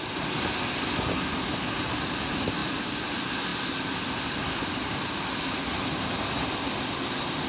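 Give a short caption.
Fiat ALn668 diesel railcar running at speed, its diesel engines working under load over steady wheel and rail noise, heard from on board.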